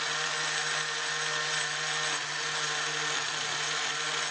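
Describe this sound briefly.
Electric angle grinder with a wood-carving head running at a steady whine while lightly grinding walnut, smoothing out chainsaw-blade marks.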